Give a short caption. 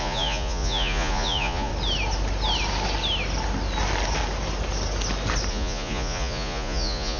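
Birds calling over a steady low background noise.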